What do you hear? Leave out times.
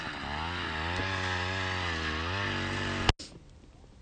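A small gasoline engine running, its pitch rising and falling as it revs.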